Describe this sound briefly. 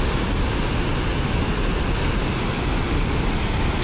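Loud, steady rushing of water pouring from open dam spillway gates and churning over the concrete baffle blocks below.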